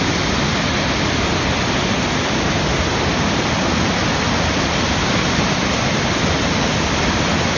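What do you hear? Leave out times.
Waterfall rushing: white water of a forest stream cascading down boulders at the Triberg Waterfalls, a steady, unbroken rush of water.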